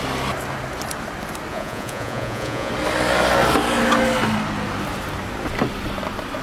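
Street traffic, with a motor vehicle's engine swelling as it passes and fading again about three to four and a half seconds in. A single sharp click a little before six seconds in.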